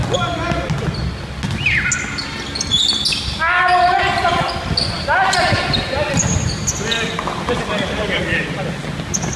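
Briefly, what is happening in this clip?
Basketball bouncing and dribbled on a wooden gym floor during a game, with players calling out to each other in bursts, echoing in a big indoor hall.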